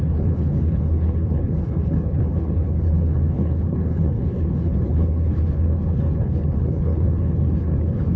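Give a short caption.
Steady cabin noise of an Airbus A321 in flight: a constant deep engine and airflow rumble, with a few faint steady tones above it.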